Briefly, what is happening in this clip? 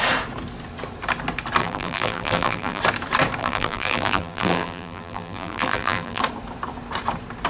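Small, irregular clicks and taps as fingers handle and move the hinged calf armour panels of a collectible Iron Man action figure.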